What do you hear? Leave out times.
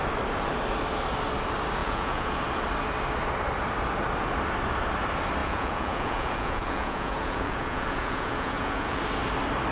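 Boeing 787-10 airliner's jet engines at take-off power: a loud, steady noise through the take-off roll and climb-out.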